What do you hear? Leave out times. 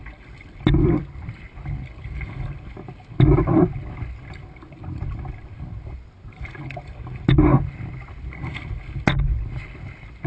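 Kayak paddling, heard from the boat's bow deck.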